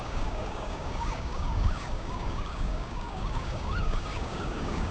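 Wind buffeting the microphone in a steady, uneven low rumble, with faint high tones wavering up and down over it.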